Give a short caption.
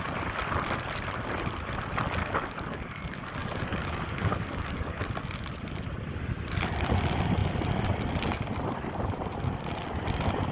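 Motorcycle riding on the open road, its engine and wind noise on the microphone making a steady rush.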